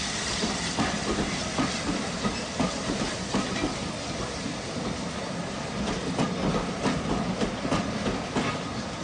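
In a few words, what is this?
steam train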